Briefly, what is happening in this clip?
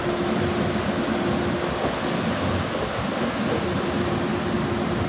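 Car wash air dryer blowers running: a steady, loud rush of air with a constant hum underneath.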